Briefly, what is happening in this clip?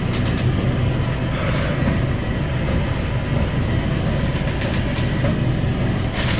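A steady low mechanical rumble.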